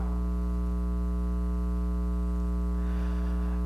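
Steady electrical mains hum in the church sound system: a low drone with a buzz of higher overtones, unchanging throughout.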